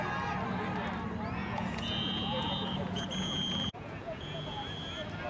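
Referee's whistle blown three times, each blast steady and about a second long, starting about halfway through. Voices on the sideline shout and talk throughout.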